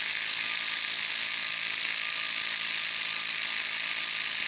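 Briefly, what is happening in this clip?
Parkside X20V Team cordless impact wrench hammering non-stop on a car wheel nut tightened to 161 Nm, a steady high-pitched rattle of rapid blows.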